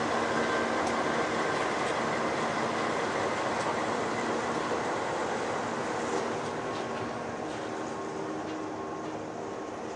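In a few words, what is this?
freight train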